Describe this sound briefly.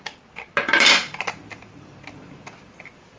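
Plastic case of an AC power adapter being pried open with a flat screwdriver: scattered sharp clicks and snaps as the seam gives.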